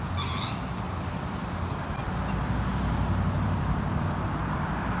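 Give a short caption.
Steady outdoor background noise with a low hum underneath.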